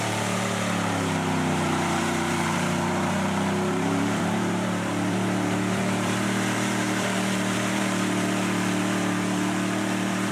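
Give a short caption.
A lifted Chevy mud truck on tractor tires, its engine run hard through a mud pit.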